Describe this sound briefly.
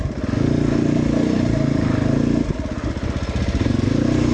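Dirt bike engine running hard under changing throttle, easing off briefly a few times and picking up again.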